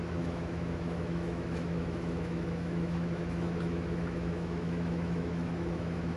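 A steady mechanical hum with an even hiss over it, unchanging throughout.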